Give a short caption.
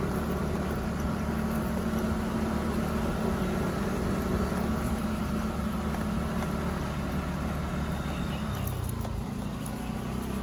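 SYM motorbike engine running steadily as the bike rides up a narrow mountain lane.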